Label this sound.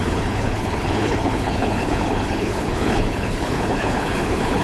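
freight train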